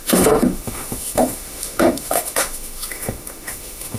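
Hollow bamboo pieces being set into a terrarium: a series of light, irregular knocks and clacks, a cluster of them about a third of a second in and single ones after.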